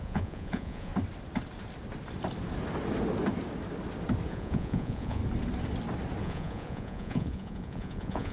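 Strong wind buffeting and rushing water along a sailing yacht running downwind in a gale, a dense low rumble with irregular sharp knocks and clicks throughout.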